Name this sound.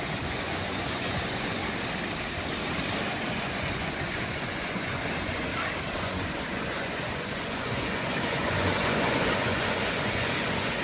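ocean waves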